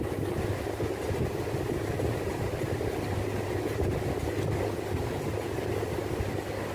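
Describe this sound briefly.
A steady low hum.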